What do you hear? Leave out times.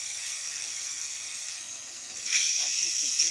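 Hose-fed pesticide spray lance hissing steadily as its nozzle atomises liquid into a fine mist.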